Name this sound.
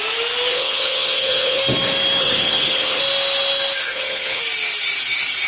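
angle grinder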